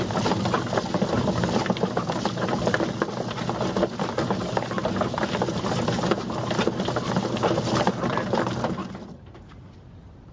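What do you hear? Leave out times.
Homemade washing-machine chicken plucker running: its belt-driven washer motor hums steadily while the rubber plucker fingers beat and tumble a scalded chicken, with a garden hose spraying water into the drum.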